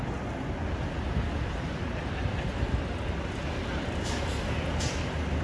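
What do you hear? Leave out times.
Steady low rumble of a semi truck's diesel engine as the tractor-trailer backs slowly.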